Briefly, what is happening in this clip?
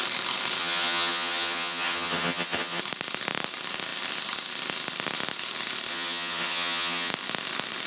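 MIG welding arc on steel pipe, a steady crackling sizzle.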